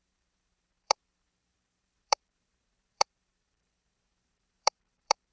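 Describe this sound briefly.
Seven short, sharp clicks at irregular intervals, each a single snap with no ringing after it, over otherwise dead silence.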